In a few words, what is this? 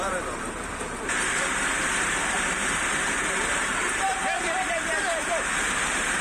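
voices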